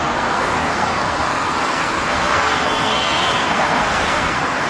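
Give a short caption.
Steady city traffic noise, an even rushing hiss.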